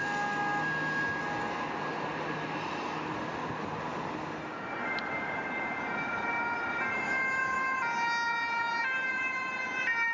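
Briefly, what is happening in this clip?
Two-tone French 'pin-pon' siren of a fire brigade ambulance (VSAV).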